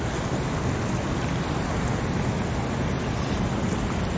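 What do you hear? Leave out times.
Steady rush of fast, turbulent water pouring through a lake spillway inlet, mixed with wind buffeting the microphone.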